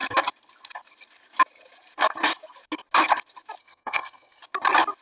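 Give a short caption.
Tap water running into a stainless-steel sink in three stretches while cups and dishes are rinsed under it, with clinks and knocks of crockery being handled in between.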